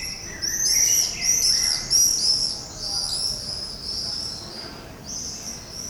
bonn altstadt, mauersegler - mauersegler im juli 2006
Bonn, Germany, 26 September